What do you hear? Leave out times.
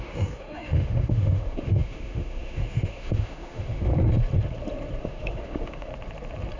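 Spinner dolphins whistling underwater: many short, high whistles that sweep up and down one after another.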